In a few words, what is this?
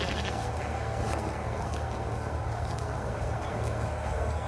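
sheep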